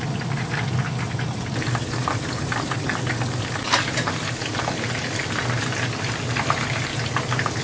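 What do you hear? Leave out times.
Chicken pieces deep-frying in hot oil in a pan: a steady sizzle packed with fine crackles and pops, over a low steady hum.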